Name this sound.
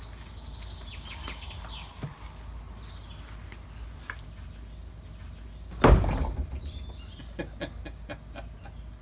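axe impact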